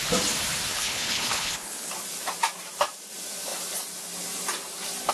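A large batch of diced smoked lardons sizzling in a big stainless-steel pan, frying in the fat they give off, with no oil added. A few sharp knocks or scrapes on the metal come through the steady sizzle from about two seconds in, as the lardons are stirred.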